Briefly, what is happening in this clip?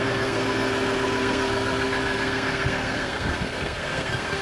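An engine idling steadily, a low even hum.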